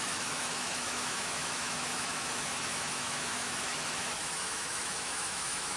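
Small reverse-osmosis desalination unit running: a steady hiss of pumped water and machinery, with a faint low hum that stops about two-thirds of the way in.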